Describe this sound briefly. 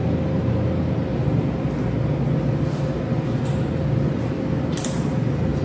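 Steady low hum of operating-room background with a faint constant whine. A few brief clicks of metal surgical instruments stand out.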